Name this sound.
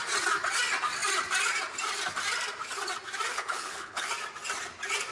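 power tool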